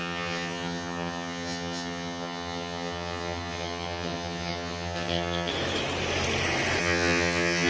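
Roadside traffic noise, with the engines of passing motorcycles, auto-rickshaws and trucks. A low engine drone grows louder over the last few seconds as a tractor pulling a loaded trailer comes near.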